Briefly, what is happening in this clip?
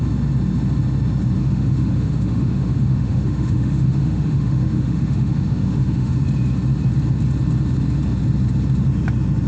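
Steady low cabin drone of a Boeing 757 in its climb, the jet engines and rushing air heard from inside the passenger cabin.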